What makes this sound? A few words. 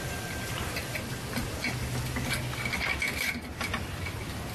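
metal tools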